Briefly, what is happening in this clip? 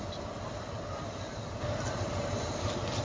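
Diesel engine of a Class 43 HST power car idling with a steady hum while the train stands still, with a few faint clicks.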